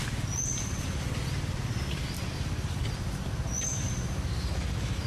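Outdoor forest ambience: a steady low rumble with a few faint clicks, and a short high chirp twice, a second and about two and a half seconds in.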